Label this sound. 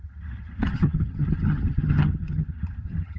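handling noise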